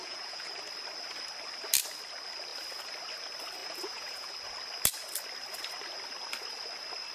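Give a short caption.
Stream running over rocks, a steady rushing with a steady high-pitched whine on top. A dozen or so sharp clicks and knocks are scattered through it, as stones and dry sticks are set down on the rocks.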